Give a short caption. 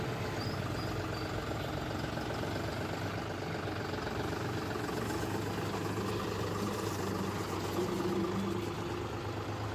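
John Deere 5310 tractor's three-cylinder diesel engine running steadily.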